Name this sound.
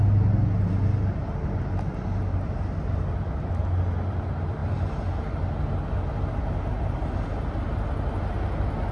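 truck engine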